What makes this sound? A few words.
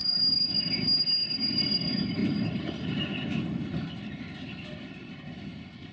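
train wheels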